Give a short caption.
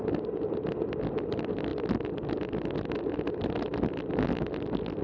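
Wind rushing over the microphone of a handlebar-mounted action camera on a moving bicycle, with tyre and road noise from wet tarmac. Frequent small knocks and rattles from the bumpy road run through it.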